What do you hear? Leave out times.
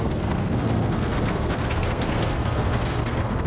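Strong wind rushing over the microphone on top of a steady, unchanging low engine drone from a vehicle on the move.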